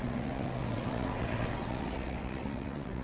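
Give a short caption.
Steady road traffic noise.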